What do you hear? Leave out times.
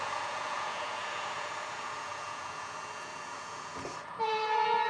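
A passing train's noise fading as it moves away.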